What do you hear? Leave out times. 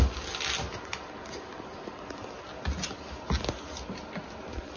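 Shiba Inu puppies scrabbling and tussling on a wooden floor: irregular paw and claw taps and soft thumps as they tug at a large plush toy.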